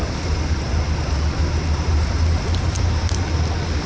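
A steady low rumble with a few small sharp clicks, two close together about three seconds in, as pliers work a hooked lure out of a small brown trout's mouth.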